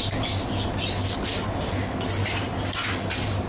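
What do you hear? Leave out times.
Fingers mixing rice with egg posto (boiled egg in poppy-seed paste) on a plate. Scattered light clicks and taps sound against the dishes.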